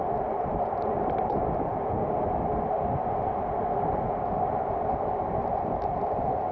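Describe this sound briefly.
Steady rushing wind and road noise on a bicycle-mounted action camera riding in a group of road cyclists.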